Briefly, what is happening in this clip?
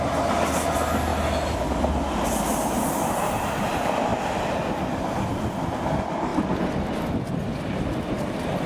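A Class 67 diesel-hauled passenger train passing close by: a steady rumble of coach wheels on the rails with clickety-clack over the joints.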